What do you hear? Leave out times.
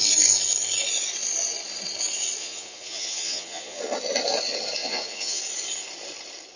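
Stick-welding arc from a Uyustools 160 A DC inverter welder burning a 12-gauge electrode at high current, crackling and hissing irregularly.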